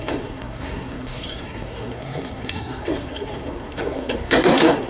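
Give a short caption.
DeWalt 20V cordless drill run in short trigger pulls, driving the screws that fasten the plastic handle to the grill door.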